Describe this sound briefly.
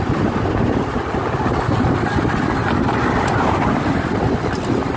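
Wind rushing over the microphone and road noise while riding a road bike at speed.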